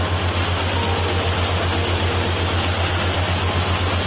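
Steady rushing of a waterfall, an even wash of falling water with a low, quickly pulsing hum beneath it.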